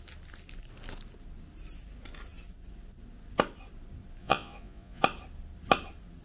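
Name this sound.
knife chopping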